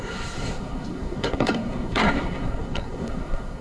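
Handling sounds from fish and tackle in a kayak: a quick run of clicks about one and a half seconds in, then a single louder knock about two seconds in.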